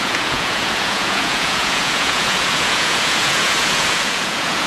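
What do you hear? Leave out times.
Shallow river rushing over rock ledges in small cascades.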